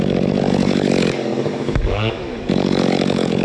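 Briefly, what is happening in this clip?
Gas chainsaw running at full throttle as it cuts through a fir trunk, its pitch wavering under load.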